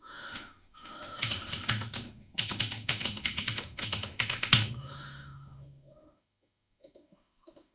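Typing on a computer keyboard: a quick run of key presses lasting about three seconds, ending with one harder keystroke, then a few faint clicks near the end.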